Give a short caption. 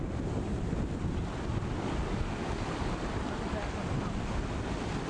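Ocean surf breaking and washing over lava rocks, a steady loud rush with wind blowing on the microphone.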